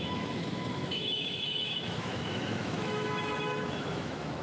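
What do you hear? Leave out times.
Busy road traffic: a steady low rumble of engines.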